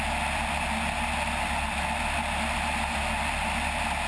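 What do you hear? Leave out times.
Single-engine light aircraft in level flight, its engine and propeller making a loud, steady drone with no change in pitch or power.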